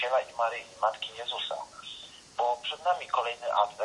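Speech over a telephone line, thin and narrow-sounding, with a short pause about halfway through.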